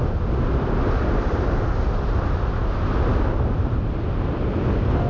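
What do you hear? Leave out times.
Wind rushing over an action camera's microphone in paragliding flight in strong, gusty wind: a loud, steady buffeting noise, heaviest in the low range.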